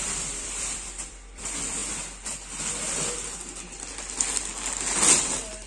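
Rustling as a stole is handled and unfolded, coming in uneven swells, loudest about four and a half seconds in.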